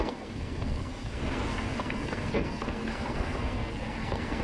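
Enduro mountain bike riding a dirt trail: a steady low rumble of tyres and ground noise with scattered sharp clicks and rattles from the bike, and wind on the microphone.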